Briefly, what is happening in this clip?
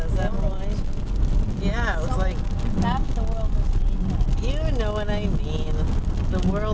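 Steady low road and engine rumble inside a moving car's cabin, with voices talking over it.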